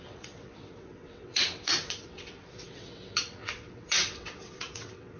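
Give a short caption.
Click-type torque wrench clicking off as each crankshaft main bearing cap bolt reaches its 60 N·m first-stage torque. There are about eight sharp single clicks at uneven intervals, some in close pairs.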